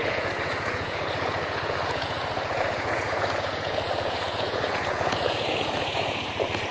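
A small engine chugging steadily with a fast, even beat, together with a rushing, water-like noise.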